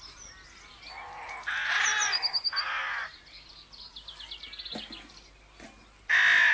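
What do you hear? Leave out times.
Birds calling outdoors. Loud, harsh, cawing calls come about a dozen times at irregular intervals.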